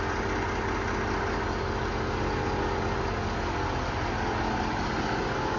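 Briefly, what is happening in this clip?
Old Massey Ferguson tractor engine idling steadily, running again after repair.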